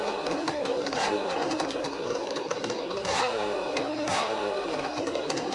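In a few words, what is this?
chainsaw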